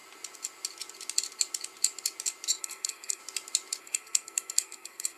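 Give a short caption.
Utility knife blade scraping in quick short strokes at the metal jaw of a jumper-cable clamp.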